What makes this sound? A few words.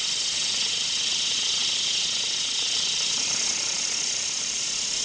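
air blow gun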